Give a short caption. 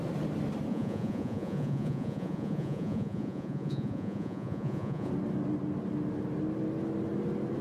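BMW E36 M3's straight-six engine heard from inside the cabin under hard track driving, its note climbing and dropping repeatedly as the car accelerates, shifts and slows, over steady wind and tyre noise.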